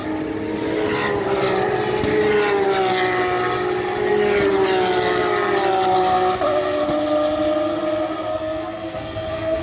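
GT race car engines running hard on a circuit. The engine note climbs and then drops in steps at gear changes several times, and a car passes close by about six seconds in.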